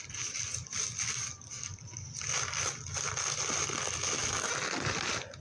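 Packaging crinkling and rustling as it is handled by hand, likely while an item is unwrapped, in a run of small irregular crackles.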